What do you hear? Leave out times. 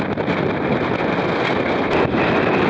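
Strong wind blowing across the microphone over the rush of a choppy sea, on the deck of a sailing yacht under way.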